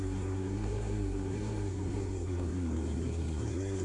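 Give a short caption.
Enduro motorcycle engine revving hard on a steep hill climb.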